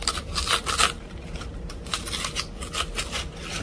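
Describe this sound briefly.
Crisp crackling as fresh bok choy stalks are pulled apart and handled by hand, in a few short bursts.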